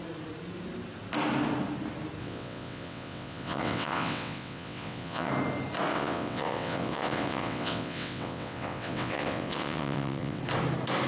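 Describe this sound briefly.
Kitchen knife chopping carrot on a plastic cutting board.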